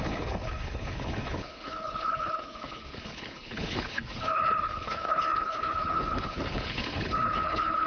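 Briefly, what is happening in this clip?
Mountain bike rolling fast over a rocky trail: tyre roar, rattling of chain and frame over stones, and wind on the helmet-mounted microphone.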